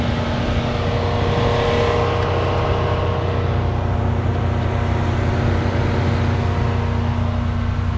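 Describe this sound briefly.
Brabus-tuned Mercedes-Benz CLS engine idling steadily with a low rumble.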